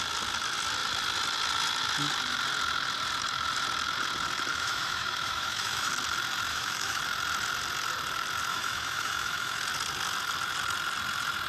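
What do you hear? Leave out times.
Small geared electric motor of a model tractor running steadily under load, a steady gear whine over a hiss.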